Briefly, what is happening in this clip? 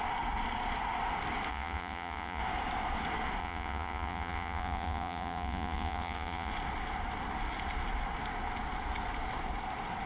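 Steady rolling noise of bicycle tyres on a gravel trail, mixed with wind noise.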